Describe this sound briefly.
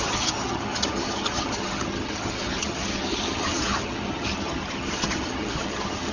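Soft rustling and scuffing of a thin foam packaging sleeve being opened by hand and a phone slid out of it.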